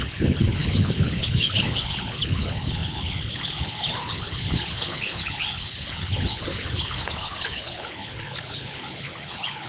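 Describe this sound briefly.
Many small birds chirping and calling in a dense, overlapping chorus.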